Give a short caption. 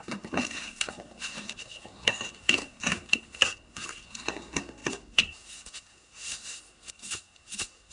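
A small brush scrubbing a revolver cylinder in a ceramic dish: quick scratchy strokes and sharp ticks of bristles and metal against the dish.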